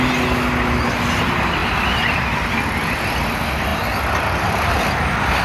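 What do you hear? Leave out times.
Electric RC buggies racing around a dirt track.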